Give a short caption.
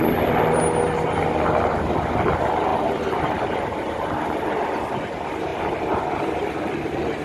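Eurocopter Tiger attack helicopter running.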